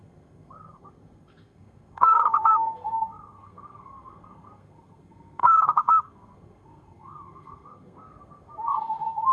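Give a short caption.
Zebra dove (local perkutut) calling: a run of short staccato coos.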